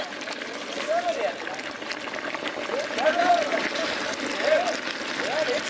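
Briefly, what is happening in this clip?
A man talking.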